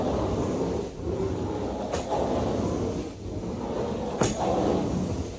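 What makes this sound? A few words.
carpet cleaning tool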